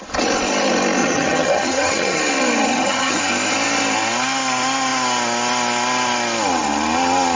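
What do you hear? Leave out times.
Two-stroke chainsaw running at high revs, starting suddenly. Its pitch drops and recovers several times, as the engine is loaded down in a cut through wood.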